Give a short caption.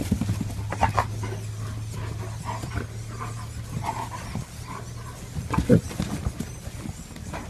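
German Shepherd dog fighting a mink in grass: irregular snaps, scuffles and panting.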